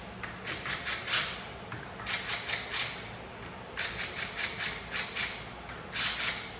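Cordless power driver running the air-chamber bolts down into a plastic AODD pump's center block, in about five short bursts of rapid clattering with brief pauses between.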